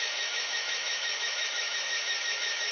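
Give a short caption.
A Presto Salad Shooter electric slicer-shredder running steadily with a high-pitched tone while carrots are pushed down its chute and shredded.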